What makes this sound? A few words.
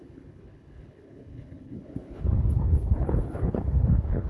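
bat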